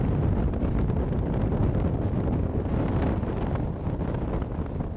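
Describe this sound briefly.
Twin-turbo Nissan 300ZX's 3.0 L V6 under hard driving on a race track, its engine note mixed with loud wind and road noise hitting the camera microphone.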